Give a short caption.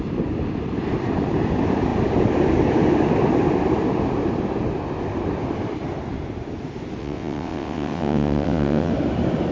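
Sea surf breaking and washing up a dark sand beach.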